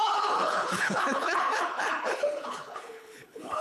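A bullwhip lash cracks sharply across a man's backside at the very start, followed by loud yelling and laughter from the men.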